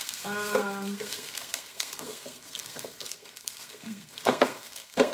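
Hands rummaging in a cardboard box of small paint jars as they are lifted out: continuous crinkling and rustling with small clicks, and two louder knocks near the end.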